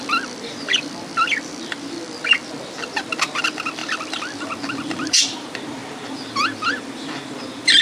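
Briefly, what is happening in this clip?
Budgerigars chattering.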